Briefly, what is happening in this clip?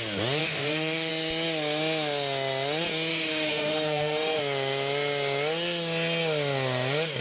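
Large Stihl chainsaw bucking a trembesi log, its engine held high under load with the pitch wavering and dipping briefly as the chain bites.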